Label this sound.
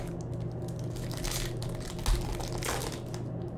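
card pack wrapper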